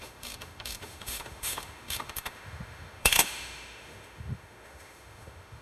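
Hand ratchet clicking in short, irregular runs as radiator mounting fasteners are tightened. About three seconds in, one sharp metallic clank that rings briefly.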